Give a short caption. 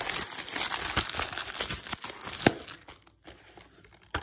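Plastic shrink-wrap on a DVD case crinkling and tearing as it is handled and pulled off.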